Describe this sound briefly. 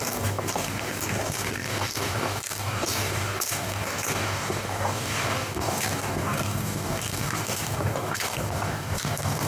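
Close-miked chewing of a mouthful of rice and curry: wet mouth clicks, smacks and small crunches coming irregularly, over a steady low hum.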